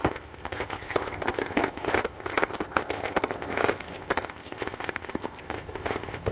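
Goats jostling close for treats, making a dense, irregular run of crunching and clicking noises over a steady low hum.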